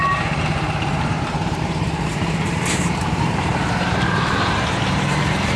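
Small riding-lawn-tractor engine running steadily at a low, even pace.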